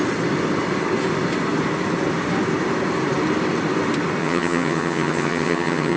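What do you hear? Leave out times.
Indian Railways freight train of open-top steel wagons passing close by at a level crossing, its wheels on the rails making a steady, loud rumble.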